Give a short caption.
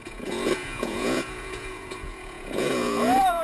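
Two-stroke dirt bike engine revving in repeated bursts, its pitch rising and falling, as the rider pulls the front end up into a wheelie.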